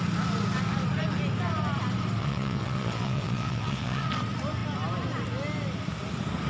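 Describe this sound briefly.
A motor running steadily with a low hum, under several people talking in the background.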